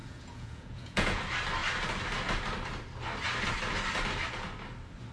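Onions and garlic sautéing in oil in a pan, the sizzle flaring up suddenly about half a second in and again just after the middle, then easing off.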